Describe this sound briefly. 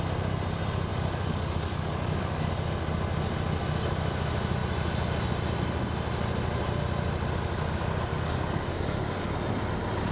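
Vohl VL-350 loader-mounted snow blower working.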